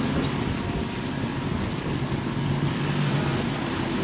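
Twin Yamaha 150 outboard motors running steadily at trolling speed, a low even hum, mixed with the rush of the churning wake and wind on the microphone.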